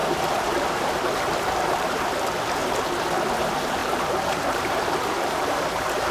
Rue de l'Alzette, Esch-sur-Alzette, Luxemburg - fountain
River Alzette flows under this street which is named after it. Some maps still suggest a visible water body, but only a fountain reminds on the subterranean river.
(Sony PCM D50)
Canton Esch-sur-Alzette, Lëtzebuerg